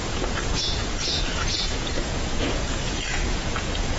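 A metal fork and spoon clink and scrape against a ceramic plate during eating. There are scattered light clicks throughout and a few short scrapes about half a second in.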